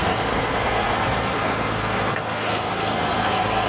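A small engine running steadily with a constant hum, and a single sharp click about two and a half seconds in.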